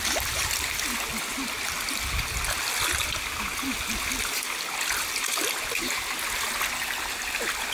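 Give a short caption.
Shallow rocky stream running and trickling over stones, with occasional small splashes of water as people wade and work their hands through it.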